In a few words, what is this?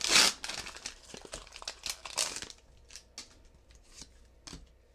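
booster pack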